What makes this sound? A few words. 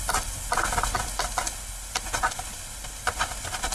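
stylus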